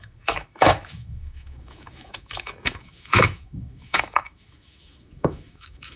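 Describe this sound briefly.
Clear plastic nail tips and their hard plastic compartment case being handled as tips are picked out.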